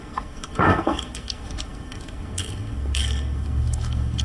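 Handling of an opened Hot Wheels blister pack and its die-cast Tesla Model S toy car: a sharp knock about half a second in, then scattered light clicks and ticks.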